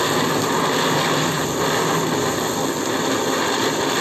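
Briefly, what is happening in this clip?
Deluxe white ground spinner (chakri) firework whirling on the ground, giving a steady hiss of burning composition as it sprays sparks.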